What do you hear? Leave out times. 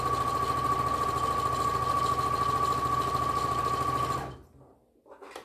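Bernina B 38 computerized sewing machine stitching a seam.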